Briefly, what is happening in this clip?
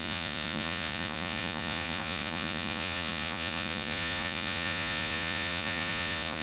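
Nissan Patrol Y62 engine idling steadily, heard close at the intake manifold, with a steady high whine over the engine note and faint irregular ticks.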